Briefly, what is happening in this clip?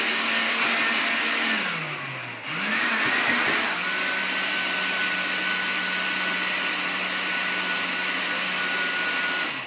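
Countertop blender puréeing boiled cauliflower and stock into soup.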